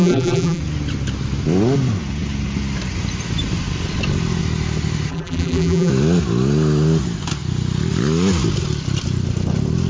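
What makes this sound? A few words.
motorcycle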